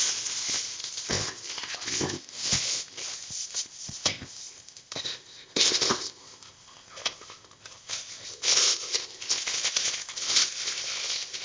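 Plastic packaging crinkling as it is handled: the plastic wrap around a mini fridge and a plastic bag of power cords, in irregular rustles, with a sharp knock about four seconds in.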